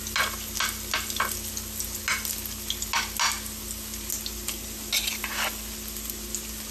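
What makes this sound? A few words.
frying food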